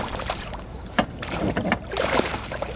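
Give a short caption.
A tiger musky thrashing at the surface beside the boat: several short bursts of splashing water.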